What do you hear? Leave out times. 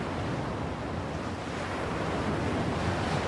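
Ocean surf breaking and washing over the shore.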